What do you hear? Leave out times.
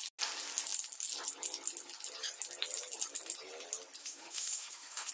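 Okra sizzling and crackling in hot mustard oil in an iron kadai as it is scooped out with a slotted metal spoon.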